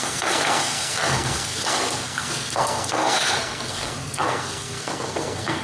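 Spoon stirring hyacinth-bean seeds and tomato masala in a metal pot over a medium gas flame, with repeated scraping strokes about once a second over a steady frying sizzle.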